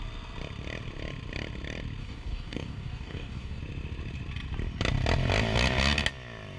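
Dirt bike engine running at low speed with clattering ticks; about five seconds in, an engine revs loudly for a little over a second, its pitch rising and falling, then cuts off sharply.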